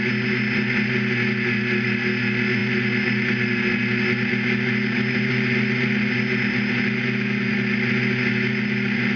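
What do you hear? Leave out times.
3DR Iris quadcopter's electric motors and propellers running as a steady multi-tone drone, heard close up from the camera mounted on the craft.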